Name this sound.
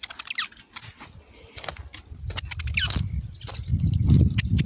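songbird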